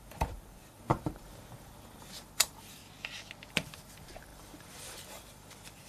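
Cast-iron hand press setting a metal fastener into leather: dull knocks of the lever and die about a half and one seconds in, followed by a couple of sharp clicks and the soft rustle of the leather piece being handled.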